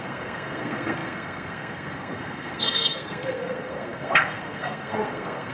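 Food sizzling in hot oil in a wok over a gas burner, with a metal ladle striking the wok: a ringing clink about two and a half seconds in and a sharper metallic clang about a second and a half later.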